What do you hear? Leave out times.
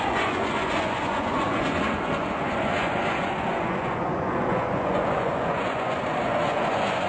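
Blue Angels F/A-18 Hornet jet flying over with a steady, loud engine roar whose tone slowly sweeps as it passes.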